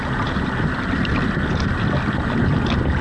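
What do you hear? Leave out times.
Water sloshing and lapping against a kayak hull on a choppy bay, with wind noise on the microphone. A few sudden louder thumps come through.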